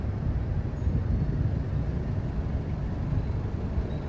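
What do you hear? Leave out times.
Sleeper coaches' engines running as they pull out into traffic.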